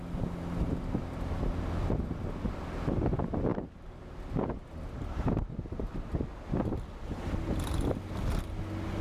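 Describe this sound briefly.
1972 Alfa Romeo Spider 1600's twin-cam four-cylinder engine pulling on the move, its pitch climbing through the revs and dropping at each gear change.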